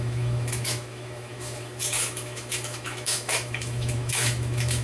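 Plastic wrapping on an L.O.L. Surprise toy ball crinkling and crackling as it is peeled off by hand: a string of short, sharp crackles starting about a second in, over a steady low hum.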